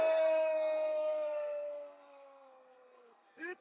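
A futsal narrator's drawn-out "Goooool" shout calling a goal, held on one steady note. It fades out over about a second and stops just after three seconds in. Near the end he starts talking again.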